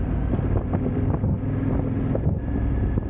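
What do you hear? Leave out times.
KTM twin-cylinder motorcycle engine running under way, its note rising and falling as the revs change, with heavy wind rushing over the microphone.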